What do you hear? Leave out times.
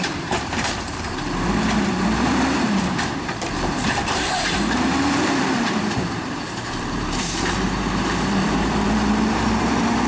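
Automated side-loader garbage truck working: its diesel engine repeatedly revs up and drops back as the hydraulic arm cycles, with one longer climb in revs as it pulls ahead. Scattered metallic clanks and air-brake hisses run through it.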